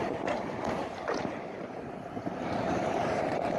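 Skateboard wheels rolling on smooth concrete: a steady rumble, with a few sharp clicks and knocks now and then.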